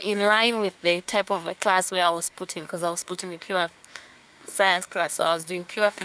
The Garden Club, Lusaka, Zambia - I’ve managed to survive…
We’ve reached the garden café with Mulenga Mulenga, settling down under a tree near the fountain pont. Mulenga gives us a vivid picture of the struggles, challenges and the triumphs of a young woman in Zambia determined to survive as a visual artist….
playlist of footage interview with Mulenga
20 July 2012, 16:39